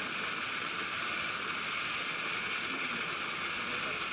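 Steady rushing hiss of water and wind from a boat under way, its wake churning alongside.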